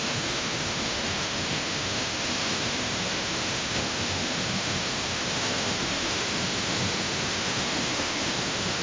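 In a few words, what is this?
waterfall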